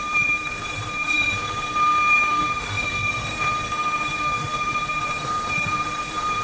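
A small bell, such as a horse's sleigh bell, ringing faintly and steadily on one high pitch, with soft strikes about once a second.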